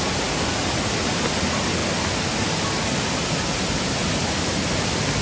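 Steady rush of water from a rocky forest stream and its waterfalls, an even hiss with no breaks.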